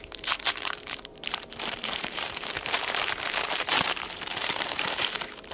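Clear plastic wrapper of a fortune cookie crinkling and crackling as it is torn open and pulled off the cookie by hand; the crinkling stops about five seconds in.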